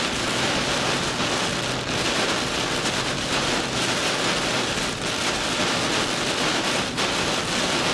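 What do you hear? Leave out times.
Heavy rain beating on a car's roof and windshield, heard from inside the cabin as a steady, dense hiss.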